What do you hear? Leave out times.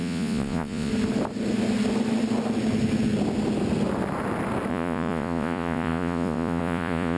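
A small camera drone's motors and propellers humming steadily.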